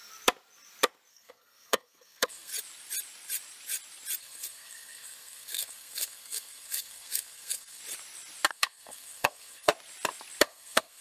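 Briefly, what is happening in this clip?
Rainforest background with insects chirping in a rapid, even high series.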